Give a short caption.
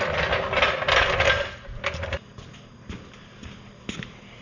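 Steel floor jack rolled across a concrete floor.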